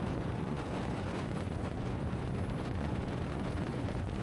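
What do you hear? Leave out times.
Turbo diesel longtail boat engine running steadily under way, mixed with wind on the microphone and water rushing past the hull. A thin high whine wavers in pitch over the top.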